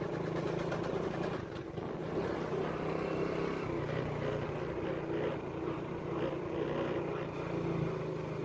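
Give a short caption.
A motor vehicle's engine running steadily, with road and wind noise.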